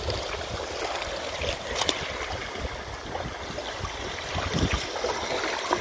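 Wind gusting on the microphone over small waves washing onto the shore, with the strongest gust about four and a half seconds in.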